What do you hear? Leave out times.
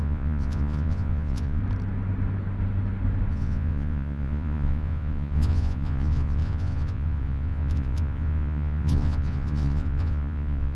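A Renault Clio RS172's 2.0-litre four-cylinder engine drones steadily at cruising pitch, heard from inside the cabin, with tyre and road noise under it. Occasional light clicks and rattles come through over the drone.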